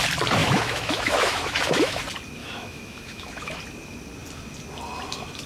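Splashing in shallow water as a hooked catfish thrashes and is grabbed by hand. It is loud and irregular for about two and a half seconds, then dies down to small drips and splashes.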